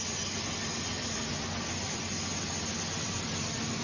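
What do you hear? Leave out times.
Plastic film and woven-bag recycling line machinery running: a loud, steady mechanical noise with a low hum and a high whine.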